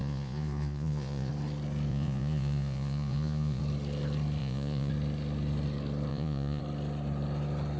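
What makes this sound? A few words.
trench roller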